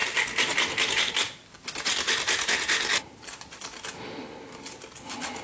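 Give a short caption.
Cucumber being grated on a coarse stainless-steel hand grater: quick rasping strokes in two runs with a short break between them.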